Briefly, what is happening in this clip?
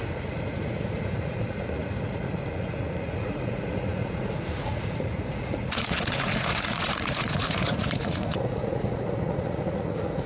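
Ingredients being handled and dropped into a hot pot.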